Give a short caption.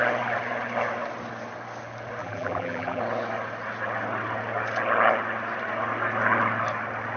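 Supermarine Spitfire's V12 piston engine running at display power, its drone swelling and fading several times as the fighter banks and turns.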